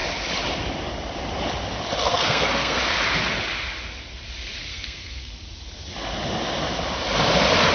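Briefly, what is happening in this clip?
Small waves breaking and washing up over a pebble beach.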